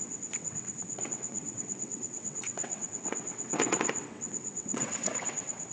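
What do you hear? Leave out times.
Aerial fireworks going off.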